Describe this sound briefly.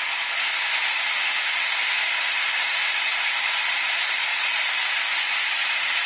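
Handheld electric drill running at a steady high speed, spinning a small PCB blank coated in wet photoresist ink inside a cardboard box: a steady, hissy whir as the drill serves as a makeshift spin coater to thin the ink to a smooth film.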